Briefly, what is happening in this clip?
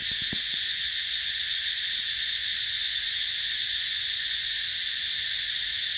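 A steady, high-pitched chorus of forest insects drones without a break.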